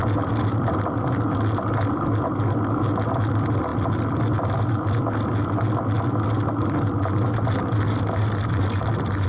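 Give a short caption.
Steady wind rush on the microphone of a bike-mounted action camera, mixed with the hum of road-bike tyres rolling on asphalt.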